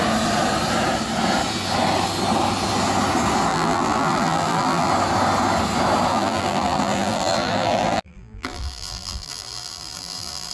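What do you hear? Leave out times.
Oxy-fuel torch burning steadily, preheating the steel truck frame before welding to limit shrinkage and distortion.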